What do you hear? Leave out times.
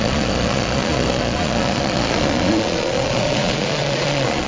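Porsche Carrera GT's 5.7-litre V10 idling steadily.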